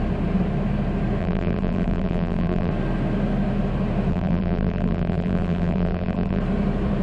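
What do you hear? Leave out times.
John Deere tractor's six-cylinder diesel engine running at a steady speed, heard from inside the cab.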